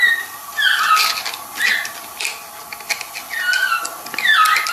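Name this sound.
animal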